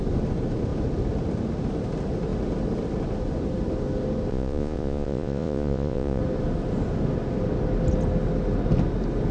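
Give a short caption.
Steady hum and rumble of tunnel car wash machinery running, heard from inside a car's cabin.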